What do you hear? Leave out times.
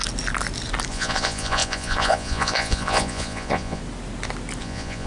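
Poodle sniffing and licking at its empty bowl for leftover apple: irregular wet clicks, snuffles and small knocks of the bowl.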